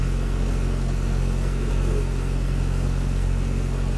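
Houseboat's engine running steadily as the boat cruises, a constant low drone with several deep, even tones.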